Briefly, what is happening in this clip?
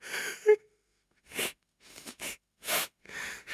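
A young man crying: a run of short, ragged sobbing breaths and sniffles with brief pauses between, a couple of them catching into a choked, voiced sob.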